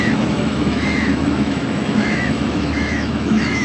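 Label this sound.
crow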